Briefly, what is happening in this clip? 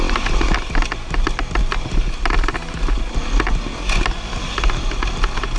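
Beta four-stroke enduro dirt bike engine running under way on a rough trail.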